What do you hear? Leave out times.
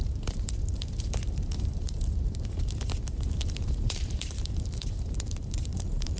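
Campfire crackling: irregular sharp pops and snaps over a steady low rumble of burning wood.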